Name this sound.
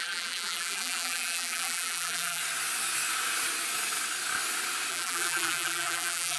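angle grinder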